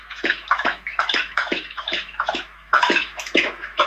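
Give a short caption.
A dog lapping milk from a stainless steel bowl.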